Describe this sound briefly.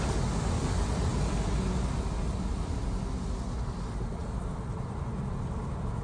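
Tesla Model S Plaid at racing speed, heard from inside the cabin: a loud, steady rumble of tyre, road and wind noise. The hiss grows as the car builds past 100 mph.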